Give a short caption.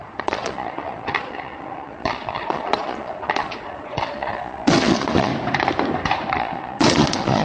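Aerial fireworks bursting.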